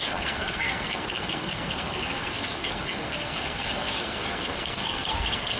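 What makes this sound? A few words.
chirping animal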